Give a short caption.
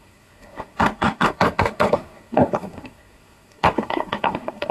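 Littlest Pet Shop plastic toy figurines tapped along a wooden shelf, hopped as if walking. The taps come in quick runs, about six bursts with short pauses between them.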